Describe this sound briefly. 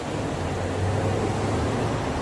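Rubber-tyred metro trains moving along a station platform.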